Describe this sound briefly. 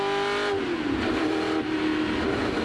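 Ford GT40 Mk1's Ford small-block V8 at racing speed, heard from the cockpit. The revs climb and drop back at each gear change, several times.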